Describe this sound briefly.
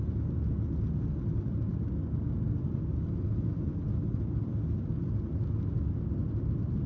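Boeing 737 cabin noise heard from a window seat over the wing: a steady, loud, low rumble of the turbofan engines and airflow during the climb after take-off.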